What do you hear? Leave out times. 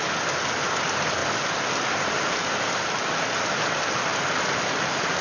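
Rain falling steadily, an even hiss that holds at the same level throughout without letting up.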